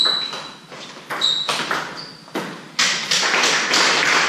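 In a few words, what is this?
applause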